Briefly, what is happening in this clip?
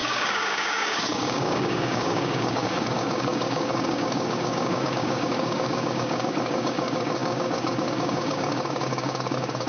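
Turbocharged Steve Morris SMX race engine's first start-up.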